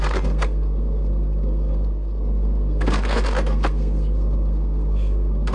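Slide projector changing slides: two bursts of mechanical clicking and clattering, each under a second long and about three seconds apart, with a third starting at the very end, over a steady low hum.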